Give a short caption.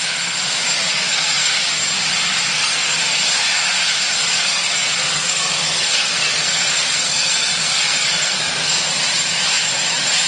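Marine One helicopter running on the ground: a steady engine rush with a thin, steady high whine over it, unchanging throughout.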